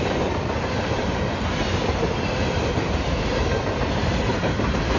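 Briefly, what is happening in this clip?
Coal train's steel hopper cars rolling steadily past at close range: a continuous loud rumble of wheels on rail, with faint wavering high wheel squeal over it.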